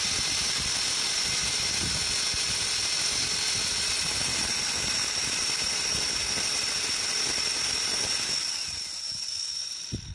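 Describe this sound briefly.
A repaired 775 12 V brushed DC motor running at high speed on a bench power supply, giving a steady high-pitched whine with brush hiss.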